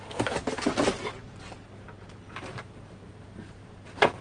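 Rustling, scraping and light knocks of items being put back into a cardboard box and the box flaps being handled, with one sharper tap a little after four seconds in.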